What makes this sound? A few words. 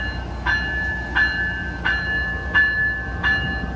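crossing bell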